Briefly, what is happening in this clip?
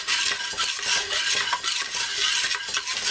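Coffee beans being stirred as they roast in a ceramic pot: a steady, dense rattle of many small clicks and scrapes that runs without a break.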